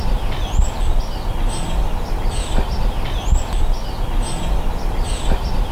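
Birds chirping, short high calls repeating about once a second, over a steady low background rumble, with two brief dull thumps.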